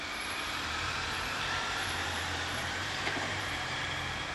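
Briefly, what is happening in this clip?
A motor vehicle engine running, with a low steady hum and road-noise hiss.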